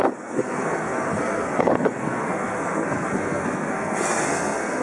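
Steady rushing of wind on the microphone, with short gusts at the start and again about two seconds in.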